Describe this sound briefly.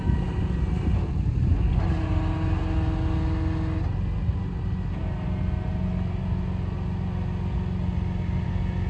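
Wrecker tow truck running while its hydraulic boom is raised from the rear control levers.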